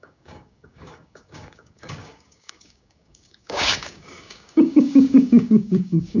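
Puppy nibbling and mouthing at a cat with faint soft clicks, then a loud rustle of handling, then a quick run of short vocal pulses, about six a second and falling slightly in pitch.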